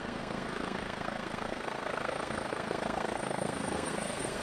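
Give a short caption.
Eurocopter EC135T3 (Airbus Helicopters H135) hovering and air-taxiing low on its landing approach. Its main rotor and twin Turbomeca Arrius 2B2 turboshaft engines run steadily, with a thin, steady high-pitched whine over the rotor noise.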